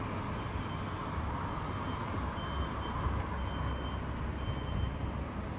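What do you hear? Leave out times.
Heavy construction vehicle running with a low diesel hum while its reversing alarm beeps at a steady, even pace.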